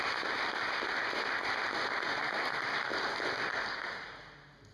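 Audience applause: many hands clapping in a dense, steady patter that dies away over the last second.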